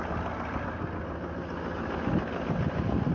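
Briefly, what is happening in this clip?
Duramax diesel pickup engine idling just after a cold start at about −5 °F, first a steady hum heard from inside the cab.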